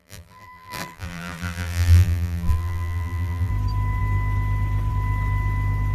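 Jeep Grand Cherokee ZJ's 4.0-litre straight-six, heard from inside the cabin: a few clicks, a brief crank, then the engine catches about one and a half seconds in and settles into a steady idle. A thin, steady high tone sounds over the idle.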